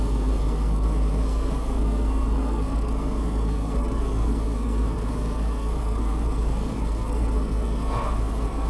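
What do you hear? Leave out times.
Car driving along at about 40 km/h, heard from inside the cabin: a steady low rumble of engine and road noise.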